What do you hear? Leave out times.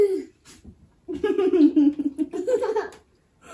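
Children laughing and giggling in several short bouts with brief pauses between them.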